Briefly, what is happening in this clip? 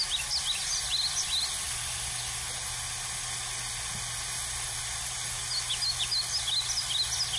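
Grated zucchini sizzling steadily in a stainless steel pan, stirred with a spatula in several short bursts of quick scraping strokes. A few sharp knocks come from the pan.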